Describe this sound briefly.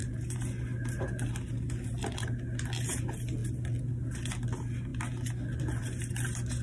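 Sheet of paper rustling and crinkling in the hands as it is folded and creased, in many small crisp crackles and scrapes, over a steady low hum.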